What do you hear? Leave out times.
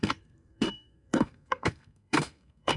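A hatchet chopping an upright apricot branch on a wooden block, cutting it into chips.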